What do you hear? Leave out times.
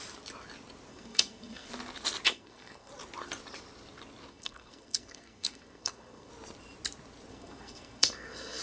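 Close-miked chewing of corn on the cob: many sharp, crunchy clicks of kernels being chewed.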